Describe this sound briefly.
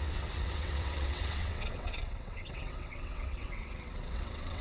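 Go-kart engine heard from on board while lapping, its pitch repeatedly rising along the straights and dropping back into the corners, over a heavy low rumble. Tyres squeal briefly in several of the turns.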